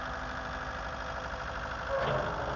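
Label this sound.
tractor engine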